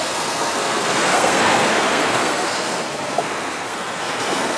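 Rushing water ambience, swelling and easing every few seconds like surf, laid under the outro card.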